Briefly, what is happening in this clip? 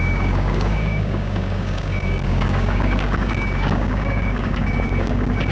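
Excavator's diesel engine running steadily under load while the toothed bucket back-drags soil and rocks, with scattered sharp clicks and scrapes of stone.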